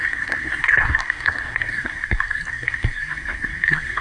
lake Kertuoja, Lithuania, underwater
hydrophone...the las recording of one of JrF hydrophones - it broke during the session